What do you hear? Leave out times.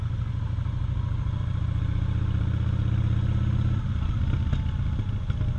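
Cruiser motorcycle's engine running at low road speed, a steady low rumble.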